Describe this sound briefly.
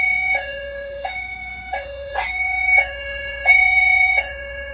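Fire alarm sounder going into alarm after a manual pull station is pulled, sounding a hi-lo pattern.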